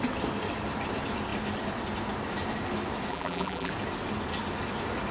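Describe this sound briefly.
Diesel contaminated with water and sand draining from a fuel purifier's drain through a clear tube into a plastic bottle: a steady run of liquid filling the bottle.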